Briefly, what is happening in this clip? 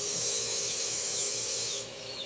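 A power tool running steadily, with several loud stretches of rasping, abrasive noise as it bites into the work.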